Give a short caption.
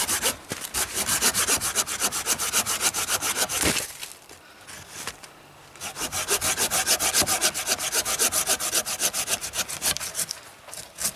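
Hand saw cutting through a beech pole in quick, even back-and-forth strokes. The sawing comes in runs.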